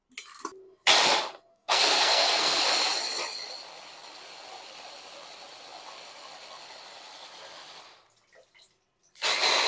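Electric mini chopper grinding roasted tomatoes, chillies, onion and coriander into a wet chutney. After a sharp knock about half a second in, the motor runs with a high whine for about six seconds, loud at first and then settling lower as the contents break down. It stops, then starts again about two seconds later.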